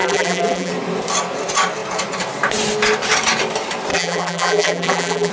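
Ceramic wall tiles being handled and pressed onto tile adhesive: irregular light clinks, taps and scrapes.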